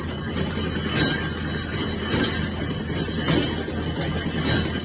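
Sugarcane mill running, its gears and rollers grinding cane stalks to crush out the juice: a steady mechanical rumble with a faint knock about once a second.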